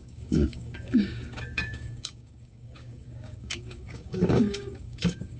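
Scattered light knocks and clinks of plates and hands handling food at a meal table, a second or so apart, with a louder knock about four and a half seconds in.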